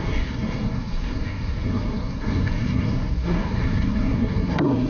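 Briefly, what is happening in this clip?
Fuel pouring from a plastic fuel can into the fuel tank of a 1952 Case VAC tractor, a steady liquid sound.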